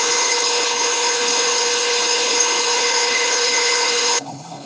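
Bench drill press running steadily, its bit boring into a carved wooden lure blank, with a constant hum and a high whine. It cuts off sharply about four seconds in.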